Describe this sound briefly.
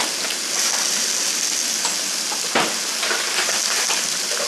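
A bone-in beef rib steak and sliced vegetables sizzling on an electric contact grill: a steady high hiss with scattered pops and crackles.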